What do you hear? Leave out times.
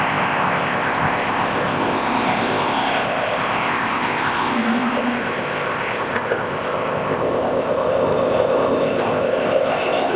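Road traffic on a busy street: cars and other vehicles running and passing, with engine notes rising and falling as they pull away.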